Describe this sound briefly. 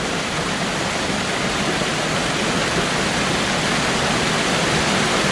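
Waterfall rushing.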